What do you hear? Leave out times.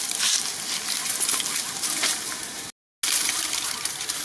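Dry fallen leaves crackling and rustling as monkeys move over them, in scattered short bursts of crackles over a faint outdoor hiss.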